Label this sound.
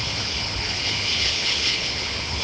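crickets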